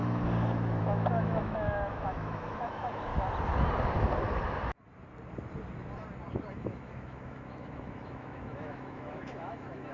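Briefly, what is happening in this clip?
Jet engines of a Boeing 747-8F freighter on approach, in a string of edited clips joined by abrupt cuts.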